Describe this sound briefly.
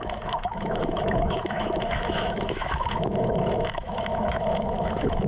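Muffled water sloshing and underwater rumble picked up by an action camera held in the sea as it dips below and rises above the surface. The sound cuts off sharply and returns several times.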